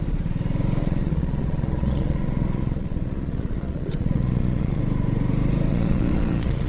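KTM Duke 200's single-cylinder engine running at low road speed as the motorcycle rolls and pulls away, briefly rising in engine speed past the middle.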